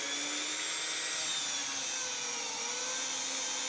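Electric drill running steadily as a small twist bit bores a pilot hole through drywall into the wood stud behind it.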